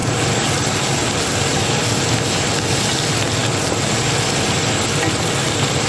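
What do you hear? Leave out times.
Sliced onions sizzling as they fry down to browned onions in a small frying pan, over a steady whirring hum.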